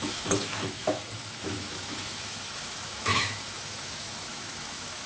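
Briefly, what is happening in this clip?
Drumstick pieces frying in hot oil with onions in a kadai, sizzling steadily, while a metal ladle stirs and scrapes against the pan in a run of clicks. Two sharper knocks come later.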